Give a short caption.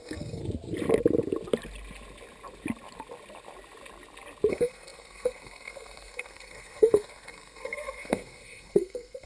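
Underwater bubble noise from a scuba diver's exhaled breath, rushing and gurgling past the camera.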